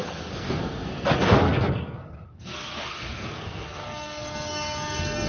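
Metro train noise on the station platform: two rushing surges in the first two seconds. After an abrupt break, the steady hum of a running escalator with a faint whine.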